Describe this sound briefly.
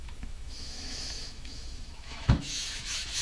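Hot branding iron pressed into the maple handle of a cutting board: faint hissing and small crackles as it burns into the wood.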